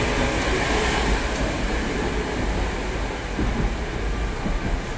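Inside a moving Moscow Metro 81-765/766/767 train car: the steady running noise of the wheels and running gear, with a few faint high clicks and rattles scattered through it.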